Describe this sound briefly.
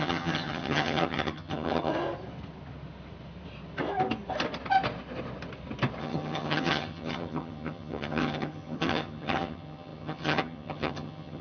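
Hydraulic tracked excavator working: its diesel engine runs steadily under load while the steel bucket scrapes and knocks through mud and broken concrete on the road surface, giving many sharp irregular clanks and scrapes.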